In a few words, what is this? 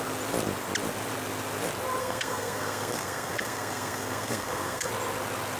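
hummingbird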